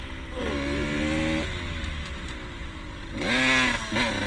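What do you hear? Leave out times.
Dirt bike engines running and revving on a trail, their pitch rising and falling with the throttle.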